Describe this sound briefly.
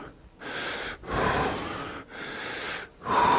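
A man breathing hard while doing bodyweight deadlifts.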